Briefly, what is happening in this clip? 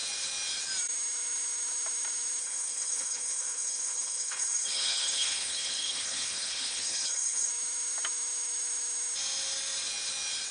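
Table saw blade cutting aluminium bar stock: a loud, steady high metallic whine over harsh cutting noise, changing tone abruptly several times. A band-saw cut fades out just before it starts.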